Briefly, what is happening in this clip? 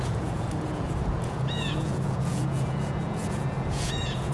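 A paintbrush rubbing paint onto a large painting board.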